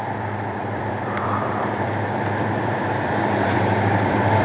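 Canadian National diesel freight locomotives approaching, their steady rumble building louder as they near.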